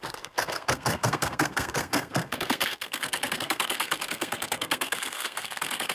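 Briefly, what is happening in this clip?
A bag of Takis rolled tortilla chips being crinkled and crushed by hand, a dense, continuous crackle of foil packet and breaking chips.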